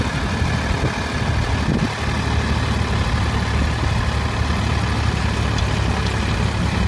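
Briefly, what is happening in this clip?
Tractor engine running steadily under load as it pulls a plough through the soil.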